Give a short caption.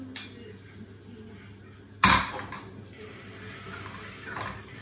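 A metal ladle working in a small iron pan on a portable gas burner.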